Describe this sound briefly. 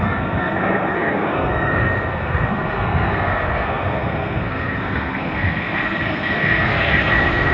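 An Airbus A320-214's twin CFM56 turbofan engines on final approach: a steady high whine over a rumble, growing steadily louder as the airliner nears.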